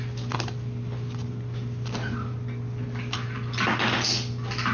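Topps baseball trading cards being handled and slid against each other: a few scattered flicks and rustles, clustered about four seconds in, over a steady low hum.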